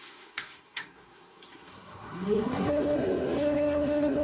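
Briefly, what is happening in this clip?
A few knocks and handling clicks.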